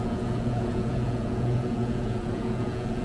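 Steady low hum of supermarket refrigerated display cases and ventilation: one even droning tone with overtones over a soft hiss, with no sudden sounds.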